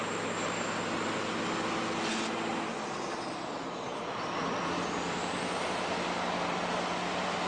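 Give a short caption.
Scania R560 V8 truck engine with a straight-pipe exhaust, heard from inside the cab while driving: a steady engine drone over road noise.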